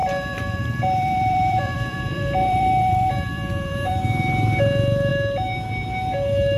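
Railway level-crossing warning alarm sounding, alternating two notes, high and low, each held about three-quarters of a second, with the low rumble of a vehicle going past about halfway through.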